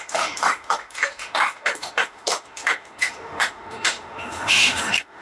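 A small group of people clapping, separate claps coming irregularly several times a second. Just after four and a half seconds in, a sharp click, and the clapping cuts off abruptly.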